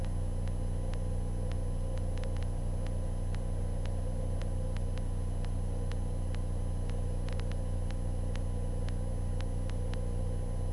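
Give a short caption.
1978 Cessna 152's four-cylinder Lycoming engine running at steady power: a constant drone with a hiss over it.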